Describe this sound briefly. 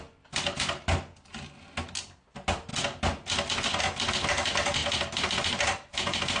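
Vendex 500 TR portable manual typewriter being typed on.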